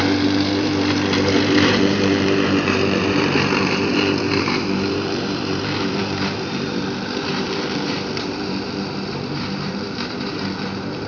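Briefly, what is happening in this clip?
Max Green corded electric rotary lawn mower running and cutting grass, with a steady motor hum and blade hiss.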